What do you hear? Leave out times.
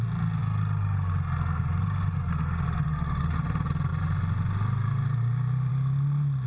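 Yamaha Raptor quad bike's single-cylinder four-stroke engine running steadily under way.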